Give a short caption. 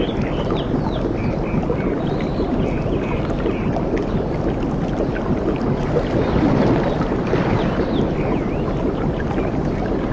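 Several birds calling and chirping, with short warbling and whistled notes most frequent in the first part, over a steady low rushing background.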